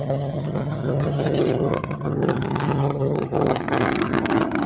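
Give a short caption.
Long March 4C rocket lifting off.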